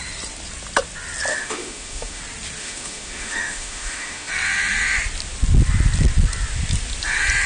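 Crows cawing, a harsh call every couple of seconds, two of them louder in the second half. A low rumble from about five and a half seconds in is the loudest sound, and there is a single sharp click about half a second in.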